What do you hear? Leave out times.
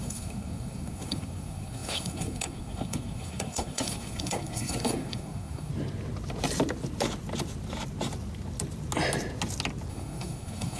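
Scattered sharp plastic clicks and small knocks from hands working the shifter cable's plastic end fitting and its retaining clip, over a faint steady low hum.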